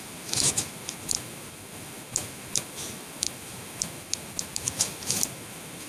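Sharp, irregular clicks and taps of hard plastic, about a dozen of them, as small plastic toy figures are handled and set down on a tile floor.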